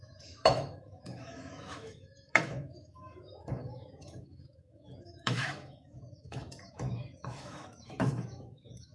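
Wooden spoon knocking and scraping against the side of a non-stick pot while thick onion sauce with eggs is stirred and mashed, giving irregular sharp knocks, the loudest about a half and two and a half seconds in.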